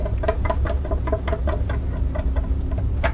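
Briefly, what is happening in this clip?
Pearl white paint being stirred in a small cup.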